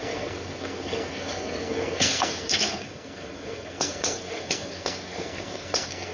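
Riveting machine on a stepper-driven rotary indexing table (GSB130) at work: sharp metallic clicks and knocks, about eight of them at uneven spacing, over a steady machine hum, with a short hiss about one and a half seconds in.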